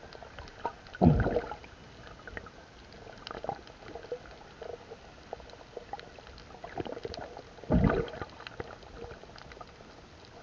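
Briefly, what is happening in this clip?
Muffled underwater ambience of bubbling and gurgling water.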